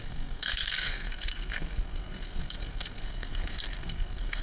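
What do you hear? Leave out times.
Fishing tackle being rummaged through: hard plastic popper lures clicking and rattling against each other and lure packaging rustling, in scattered small clicks and rustles.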